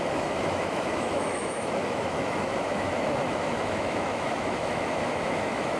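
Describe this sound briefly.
Shallow water flowing steadily down a narrow concrete canal, an even rushing that does not change.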